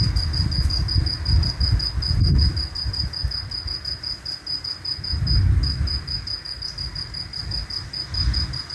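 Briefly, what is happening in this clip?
A cricket chirping in a fast, even high-pitched trill.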